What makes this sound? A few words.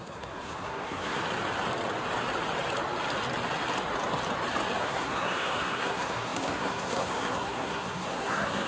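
model train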